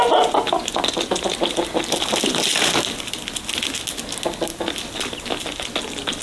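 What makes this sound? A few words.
chicken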